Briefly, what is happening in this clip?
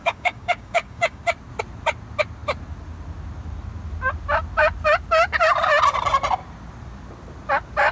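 Male wild turkeys gobbling.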